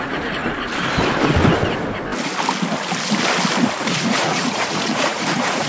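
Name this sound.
water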